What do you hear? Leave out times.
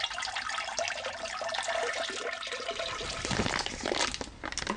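Wet red clay slurry scooped and slapped into a cloth-lined bucket, a run of irregular wet squelches.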